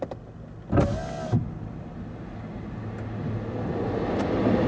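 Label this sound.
vehicle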